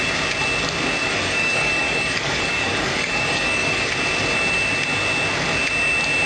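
Rotary glass-bottle wine filling and capping machine running: a steady mechanical hum with a high, steady whine over it and a few faint clicks of bottles and caps.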